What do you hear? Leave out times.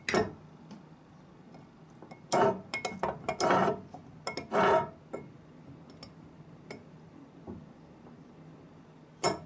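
Several sharp clinks and knocks.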